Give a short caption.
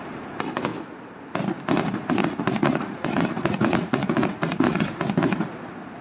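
Aerial fireworks display: shells bursting overhead with dense crackling from crackle stars.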